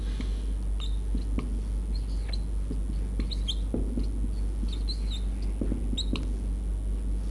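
Marker pen squeaking on a whiteboard while writing Arabic script: a string of short, high squeaks and light taps, several seconds apart, as letters are drawn.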